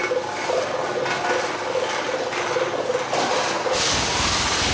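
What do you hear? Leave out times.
Twin-shaft shredder running, crunching and tearing plastic water bottles and aluminium drink cans, with a steady wavering hum under the crackle.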